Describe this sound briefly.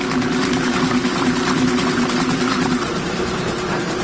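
A silicone spatula scrapes and taps as a yellow mixture is pushed through a fine-mesh strainer over a stainless steel bowl, with light clicks over a faint hum.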